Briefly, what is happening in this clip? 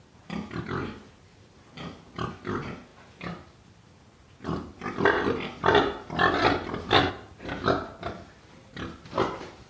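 Domestic pigs grunting.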